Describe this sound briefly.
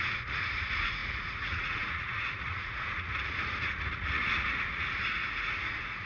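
Skis hissing and scraping over groomed snow on a steady downhill run, with wind buffeting the microphone as a low rumble.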